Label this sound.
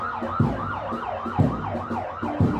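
siren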